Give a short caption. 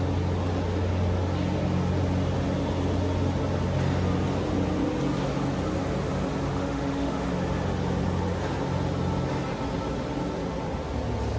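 A steady low machine hum with several stacked low tones, over a constant noisy background.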